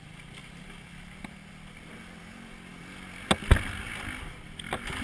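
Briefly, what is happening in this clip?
Yamaha dirt bike engine running at low revs, with scattered sharp knocks and clatter from the bike jolting over the rough trail.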